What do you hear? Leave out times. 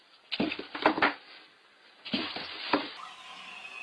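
A cat knocking about inside a cardboard box.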